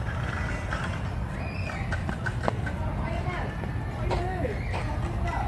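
Outdoor ambience: a steady low rumble, with faint distant voices and a single sharp click about two and a half seconds in.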